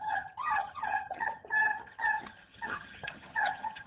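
Bluetick coonhound puppies whimpering in short squeaky bursts, several a second and thinning out toward the end, with soft clicks as they eat from a metal dish.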